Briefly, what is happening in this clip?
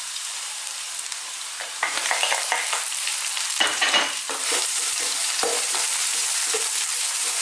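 Chopped garlic and ginger sizzling in very hot sunflower oil in a non-stick wok over high heat.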